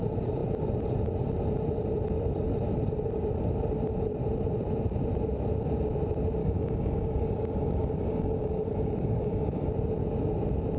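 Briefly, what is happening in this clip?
Steady rush of wind and road noise on a bike-mounted camera as a road bike rolls along asphalt at speed, with a few faint ticks.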